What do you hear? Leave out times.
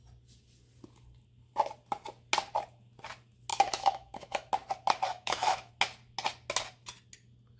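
Spatula scraping and knocking against a small food-chopper cup as chopped herb paste is emptied into a mixing bowl.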